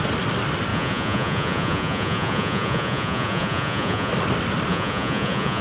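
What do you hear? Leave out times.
Steady rushing of river water running over a rocky riffle.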